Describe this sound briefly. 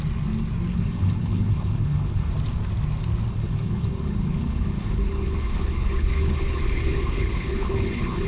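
Steady rush of running water, heavy and rumbling in the low end.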